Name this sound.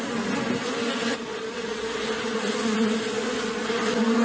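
bees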